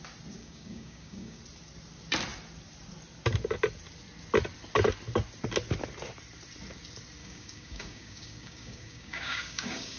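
Kitchen handling noise: a run of sharp knocks and clatters, bunched in the middle, as a plastic colander of cut vegetables is handled. Near the end a steady sizzling hiss starts as food is stirred in a clay tagine on a gas flame.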